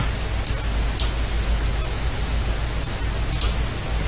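A few light computer-mouse clicks, spaced irregularly, over a steady low background hum.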